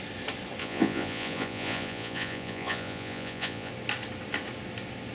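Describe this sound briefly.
Small metal nuts and bolts clicking and tapping against clear plastic and aluminium plates as they are fitted by hand.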